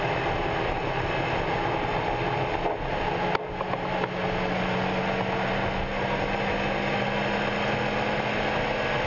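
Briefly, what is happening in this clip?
Stock Mazda Miata's four-cylinder engine running steadily under load at speed on track.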